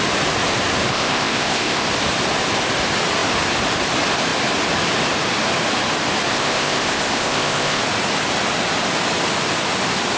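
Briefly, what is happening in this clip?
Waterfall cascading over large boulders: a loud, steady, even rush of water that does not let up.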